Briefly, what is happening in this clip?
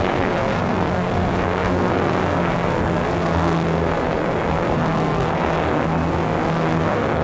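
Propeller and motor of an E-flite Eratix RC model plane running during its takeoff run and climb, heard from a camera on the plane: a steady drone mixed with heavy wind rush on the microphone.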